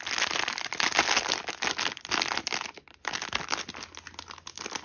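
Plastic packaging crinkling and rustling as a blind-box figure set is unwrapped by hand. It is dense for about three seconds, then breaks into scattered crackles.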